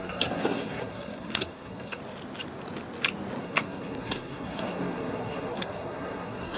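A person chewing food close to the microphone, with scattered wet mouth clicks and smacks. Near the end comes one louder, noisier sound as a big mouthful of noodles is slurped in.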